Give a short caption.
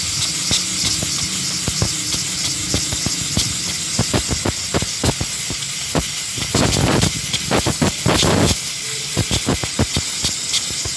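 Compressed-air blow gun hissing as it blows dust out of a Honda Activa scooter's pleated paper air filter, uneven with louder surges as the nozzle works over the pleats.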